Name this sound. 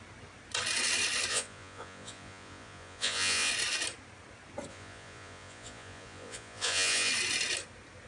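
rotary phone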